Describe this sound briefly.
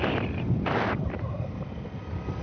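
Small motorcycle engine running steadily while being ridden, with gusts of wind noise rushing over the microphone.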